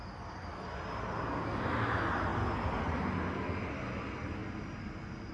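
A car driving past, its noise swelling to a peak about two seconds in and then fading away, with crickets chirping steadily behind it.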